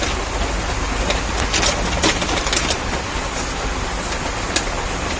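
Light rain falling, a steady faint hiss, with a few short sharp ticks scattered through it and one near the end.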